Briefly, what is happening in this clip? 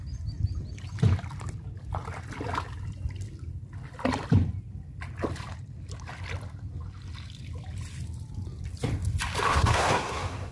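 Water sloshing and splashing in short bursts as a person wades in a shallow canal handling a cast net.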